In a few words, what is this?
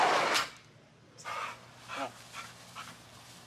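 dog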